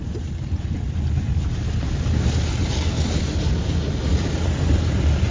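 Car wading through a shallow, rocky stream ford, heard inside the cabin: a steady low rumble of engine and tyres under the hiss of water splashing against the car. The splashing hiss grows louder about one and a half seconds in.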